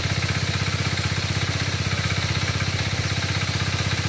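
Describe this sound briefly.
Engine running steadily at a constant speed.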